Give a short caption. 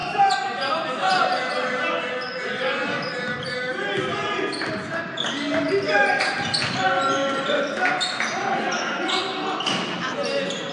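A basketball dribbling and bouncing on a hardwood gym floor during play, with indistinct voices of players and spectators calling out throughout, echoing in a large gymnasium.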